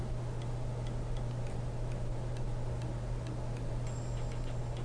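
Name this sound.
ticking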